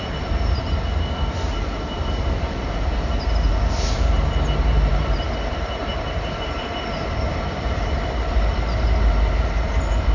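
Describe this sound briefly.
Class 66 diesel locomotive approaching at low speed, its two-stroke V12 engine running.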